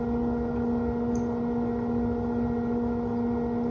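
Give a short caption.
Electric potter's wheel running at a steady speed: a faint, steady hum.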